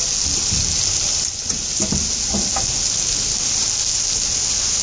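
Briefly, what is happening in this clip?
Vegetables sizzling steadily as they fry in oil in a large iron pan.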